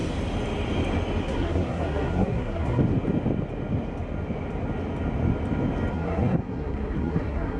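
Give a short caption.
Canadian Pacific diesel locomotives rolling slowly past in reverse: engines running, wheels clicking at an even pace over the rail joints, with a thin steady squeal.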